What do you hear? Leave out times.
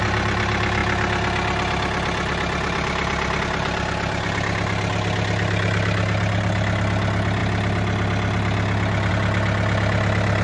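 Mitsubishi MT21 compact tractor's diesel engine idling steadily.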